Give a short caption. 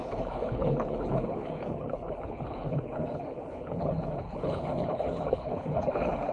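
Water rushing and splashing around the hull of a Stealth 457 fishing ski paddled through open-sea chop, with the irregular splash of the paddle blades entering and leaving the water on each stroke.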